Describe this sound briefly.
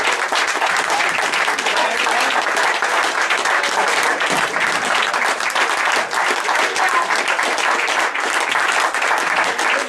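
Audience applauding, dense clapping that keeps up steadily without a break.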